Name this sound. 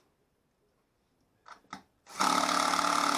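cordless driver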